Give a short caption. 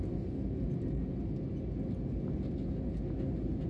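Steady low rumble of an airliner's cabin as the jet rolls along the ground after landing.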